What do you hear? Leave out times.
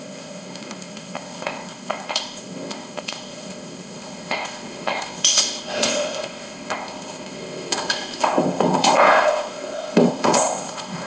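Small clicks and clatter of a plastic door-station housing being handled and unscrewed with its special key.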